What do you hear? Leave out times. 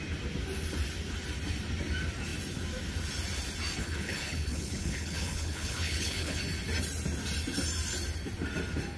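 Freight train of covered hopper cars rolling steadily past: steel wheels running on the rails in a continuous, even noise.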